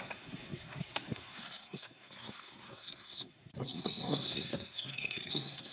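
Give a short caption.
Pine slats and wooden spacers on threaded steel rods, shifted and pivoted by hand.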